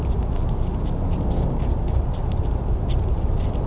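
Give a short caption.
Rabbit chewing apple.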